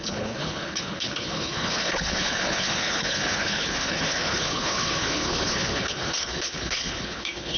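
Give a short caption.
Steel spanner clinking and tapping against the rear brake stay bolt and nut of a motorcycle's drum brake as the nut is worked loose: a scattering of sharp metallic clicks.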